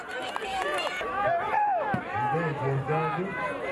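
Many overlapping voices of players and spectators shouting and calling out at a youth football game, with a few sharp clicks in the first second.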